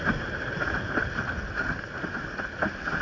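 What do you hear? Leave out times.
Water rushing and slapping against a windsurf board's hull as it sails fast across a lake, heard from a camera mounted on the rig, with a steady hiss underneath.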